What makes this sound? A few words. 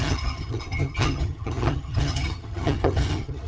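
clatter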